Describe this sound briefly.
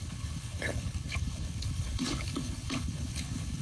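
Eating sounds: a metal spoon clicking and scraping against a large aluminium wok, with slurping and chewing of spicy fish soup, heard as irregular sharp clicks over a steady low rumble.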